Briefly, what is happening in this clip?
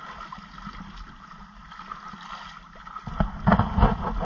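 Sea water sloshing around a small wooden outrigger boat, with dull knocks against the hull.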